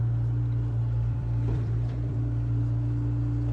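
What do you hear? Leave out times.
Hydraulic excavator's diesel engine running steadily while the arm digs.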